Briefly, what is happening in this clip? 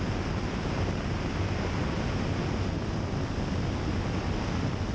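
Jabiru J160 light aircraft in steady flight: its four-cylinder engine and propeller droning at a steady low pitch under heavy wind rush across the camera's microphone.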